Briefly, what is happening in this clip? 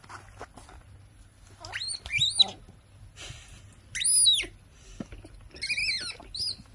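Baby vervet monkeys squealing at a plate of food: a series of short, high, arching squeals.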